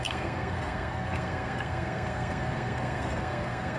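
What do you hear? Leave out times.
A man drinking from a plastic bottle, swallowing.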